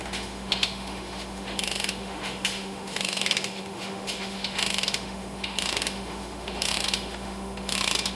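Torque wrench ratcheting on the main-cap bolts of a GM LS 5.3 V8 block as they are run down to 15 ft-lb in sequence. Short bursts of ratchet clicking come about once a second from about a second in, over a steady low hum.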